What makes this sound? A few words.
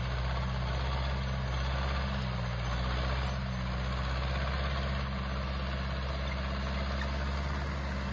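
bulldozer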